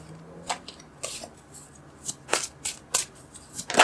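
A deck of tarot cards shuffled by hand: a string of short, sharp card snaps and flicks at uneven intervals, the loudest about four seconds in.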